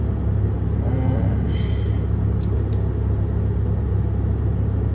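Steady low rumble of a stationary car, heard from inside the cabin, with two faint clicks about two and a half and three seconds in.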